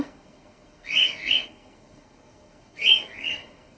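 Baby grey-headed flying-fox pup calling: two high, squeaky calls about two seconds apart, each made of two short notes.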